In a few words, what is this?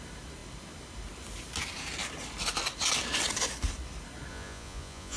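trading cards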